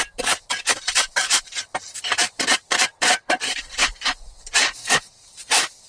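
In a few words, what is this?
shovel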